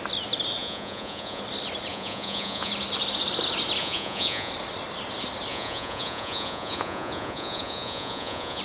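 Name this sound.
bird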